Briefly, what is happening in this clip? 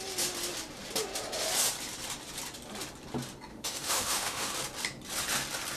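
Aluminium foil crinkling and crackling in repeated bursts as it is pulled over a baking dish and pressed down around the edges.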